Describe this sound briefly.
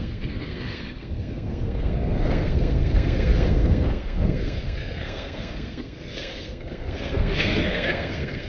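Wind rushing over an action camera's microphone as a skier descends.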